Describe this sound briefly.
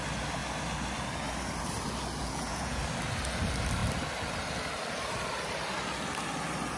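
Water rushing steadily through a breach in a beaver dam, pouring over a small drop as foaming whitewater into the ditch below, with a few faint knocks along the way.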